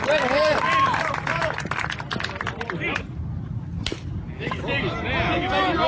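Players and spectators at a baseball game calling out and shouting, with scattered claps. A single sharp crack about three and a half seconds in, during a lull in the voices.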